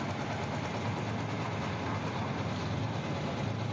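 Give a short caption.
Small single-cylinder diesel engine of a hydraulic hopper concrete mixer running steadily at a constant speed.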